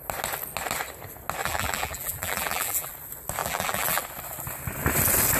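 Scattered pops of small-arms blank fire, some coming in quick runs like short bursts. Near the end a rushing, rustling noise builds and becomes louder than the shots.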